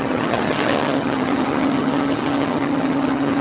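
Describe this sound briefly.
Y81-1600 hydraulic scrap-metal baler running.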